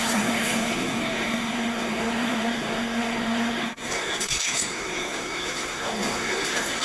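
Steady electrical hum with a few sharp clinks of dishes and cookware: a short clatter at the start and a louder quick cluster of clinks a little past halfway.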